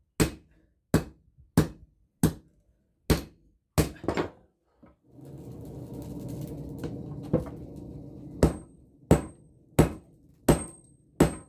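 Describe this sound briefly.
Hand-forging a red-hot blade of very hard crusher-blade steel.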